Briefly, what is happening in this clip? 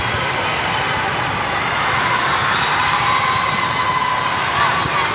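Steady hubbub of a big sports hall during volleyball play: many voices mixed with volleyballs being struck and bouncing on the courts.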